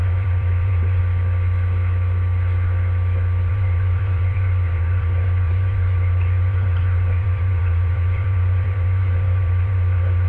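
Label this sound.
hum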